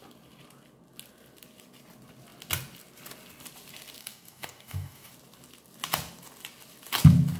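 Bubble wrap crinkling while tape on a package is slit with a folding knife and torn back, a run of small crackles with a few sharper rustles, the loudest near the end.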